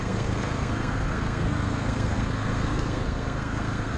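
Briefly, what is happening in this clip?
KTM 690 Enduro's single-cylinder engine running steadily while riding on a gravel track, heard from the bike with heavy wind rush over the microphone.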